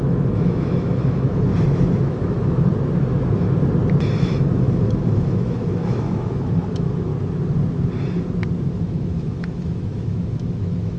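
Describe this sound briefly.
Car engine and road noise heard from inside the cabin while driving through a rock tunnel: a steady low drone with a few faint, brief sounds over it.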